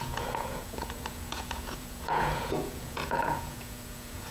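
Wooden stir stick scraping and tapping on a fiberglass tube and a plastic cup while epoxy is spread inside the tube, with light clicks throughout. A sharper knock comes about two seconds in, followed by a few more clicks.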